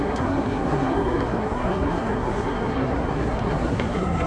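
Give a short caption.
Steady outdoor background noise with indistinct chatter of people nearby.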